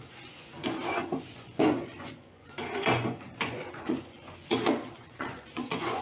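Metal spatula stirring thick rava kichadi in a metal kadai, scraping the pan and knocking against its sides. The knocks are sharp and irregular, roughly one a second, with softer scraping between them.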